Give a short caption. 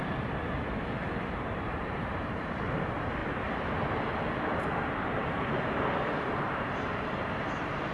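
Jet airliner engines at takeoff power, a loud steady rumble.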